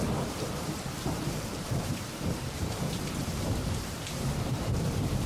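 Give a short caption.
Steady rain.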